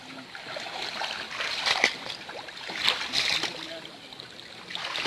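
Shallow pond water splashing and sloshing in several short bursts as men wade through it and drag a fine-mesh mosquito net.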